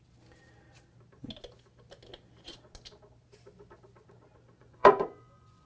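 Screw cap being turned down onto a glass TWSBI ink bottle: a run of small clicks and scrapes from the threads, then a sharp clink about five seconds in with a brief ringing tone.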